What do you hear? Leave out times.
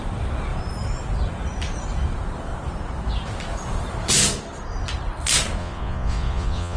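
Outdoor background with a steady low rumble and faint bird chirps, broken by a few sharp knocks and clunks.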